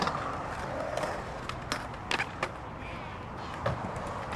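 Skateboard wheels rolling on smooth concrete, with sharp clacks of the board from pops, slaps and landings: one near the start, a quick run of three about halfway through, and a couple more near the end.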